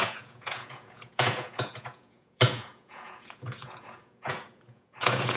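Tarot cards being shuffled by hand: several short papery flutters of the deck with pauses between, the longest about five seconds in.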